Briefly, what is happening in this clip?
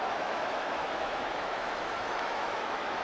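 Steady crowd noise from a football stadium, an even wash of many voices heard between lines of match commentary.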